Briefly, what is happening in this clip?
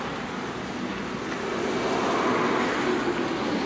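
Outdoor traffic rush with wind on the microphone.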